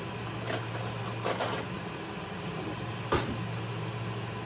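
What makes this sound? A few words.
hum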